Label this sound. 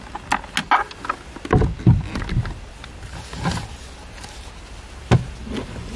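handling sounds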